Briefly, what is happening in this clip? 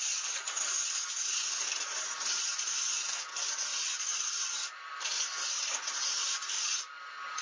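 A turning chisel cutting into a wood blank spinning on a lathe: a steady shaving, scraping noise broken by many short gaps as the tool comes off the wood.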